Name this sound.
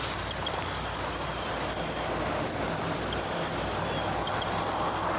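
insects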